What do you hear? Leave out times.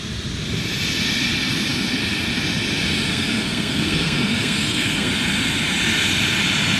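Narrow-gauge steam locomotive at work.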